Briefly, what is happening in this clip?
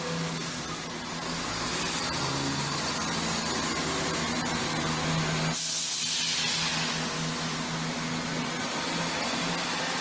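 ScotRail Class 170 Turbostar diesel multiple unit running its engines as it pulls out past the platform, the engine note growing louder and climbing.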